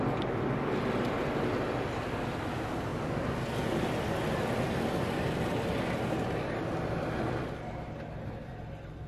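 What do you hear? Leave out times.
Karcher Opti Wash 8000 automatic car wash gantry working over the car, heard from inside the cabin.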